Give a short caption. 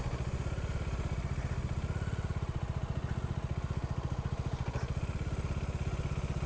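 Motorcycle engine running steadily, a fast, even low-pitched pulsing of its firing strokes.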